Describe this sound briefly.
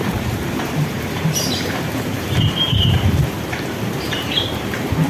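Steady rain falling.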